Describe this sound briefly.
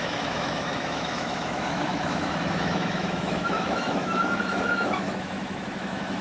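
Caterpillar D9N bulldozer's diesel engine running steadily.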